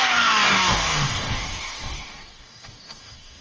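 A handheld rotary tool spinning down after being switched off: its whine falls steadily in pitch and fades out over about two and a half seconds.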